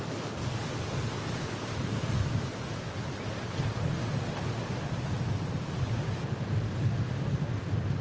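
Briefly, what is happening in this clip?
Waves breaking and surging around jetty rocks, with wind buffeting the microphone: a steady rush of surf with a heavy low rumble.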